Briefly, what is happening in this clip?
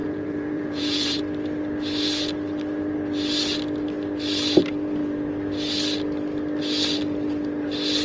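A motorboat engine drones steadily at one pitch in the distance.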